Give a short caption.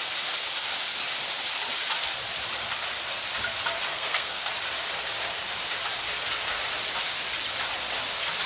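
Steady rain falling on the ground and vegetation: an even hiss with scattered ticks of individual drops.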